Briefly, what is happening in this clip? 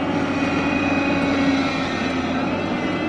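JCB tracked excavator's diesel engine running steadily while it digs and swings, its pitch rising and falling as the engine takes and sheds load, with a few sharp knocks along the way.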